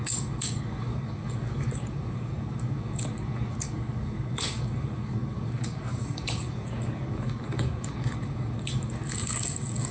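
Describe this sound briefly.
Close-up eating of hot-sauce chicken wings: scattered sharp lip smacks and wet mouth clicks as meat is bitten and pulled off the bone.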